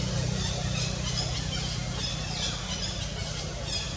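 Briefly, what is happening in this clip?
Small birds chirping in the surrounding trees.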